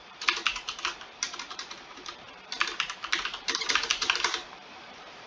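Computer keyboard typing in four short bursts of keystrokes, stopping about four and a half seconds in.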